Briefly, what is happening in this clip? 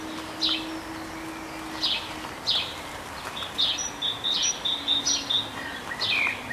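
Songbirds chirping and singing outdoors: rapid, repeated short high chirps, with a few lower warbling phrases, over a steady background hiss.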